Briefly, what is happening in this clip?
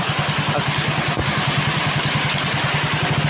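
A motor vehicle's engine idling with a fast, even pulse, over the steady hiss of heavy rain.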